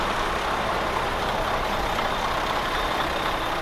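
Diesel railcar engine idling steadily with an even low rumble, the train standing at the platform.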